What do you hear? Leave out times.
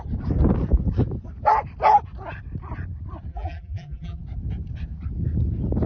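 A dog barking in short, sharp single barks, bunched in twos and threes with pauses between, about ten in all.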